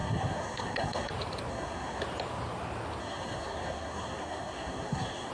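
Tufted titmouse pecking at seed on a wooden platform feeder: sharp taps, one at the start, a quick run of four about half a second in, and two more about two seconds in.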